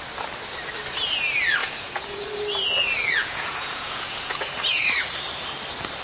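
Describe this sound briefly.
Rainforest ambience: a steady high insect drone.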